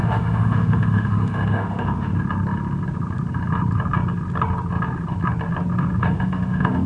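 Wood fire burning in a metal fire pit under a kettle: a steady low rush of flame with scattered small crackles and pops.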